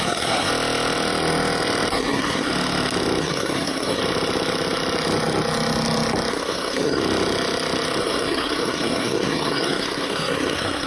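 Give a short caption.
Sharper Image MSG-H401 handheld massager's motor running with a steady hum.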